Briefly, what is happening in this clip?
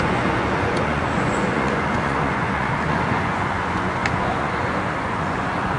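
Airport Railroad (AREX) commuter electric train rolling away along the track: a steady rumble and hiss of wheels and running gear, slowly fading.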